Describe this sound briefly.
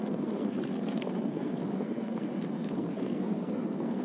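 Steady rushing noise of travel along a road, wind and vehicle noise on the microphone, with no clear engine note.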